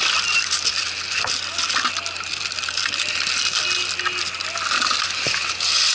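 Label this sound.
sea cucumbers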